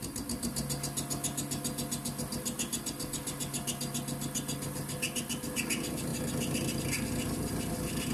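Optimum TU 2004V mini lathe running with its chuck spinning and the tool cutting a brass workpiece: a steady motor hum with a fast, even pulsing. Higher scraping cutting noise comes and goes in the second half.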